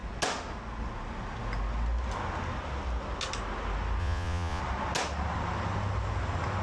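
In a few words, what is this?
air rifle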